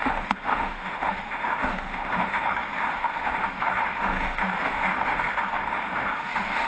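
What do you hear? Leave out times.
Steady rush of water along the hull of a 505 sailing dinghy moving fast under sail, mixed with wind buffeting the camera microphone.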